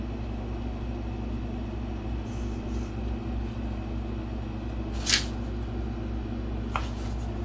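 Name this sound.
dog claws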